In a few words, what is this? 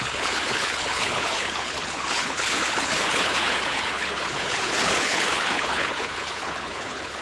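waves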